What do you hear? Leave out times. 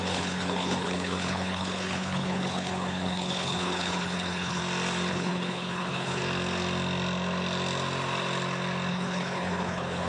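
Long tyre burnout: a sedan's engine held at high revs while its rear tyre spins and smokes against the pavement, the engine pitch holding steady with small steps.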